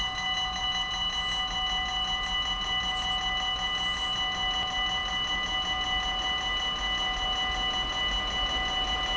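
Railway level crossing warning bell ringing in a rapid, steady rhythm while the barriers are down, the signal that a train is approaching.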